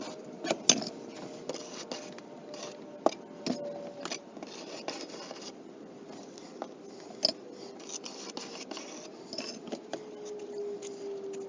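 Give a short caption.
A plastic spreader scraping and smoothing wet ready-mix filler on a board, with scattered light clicks and taps throughout.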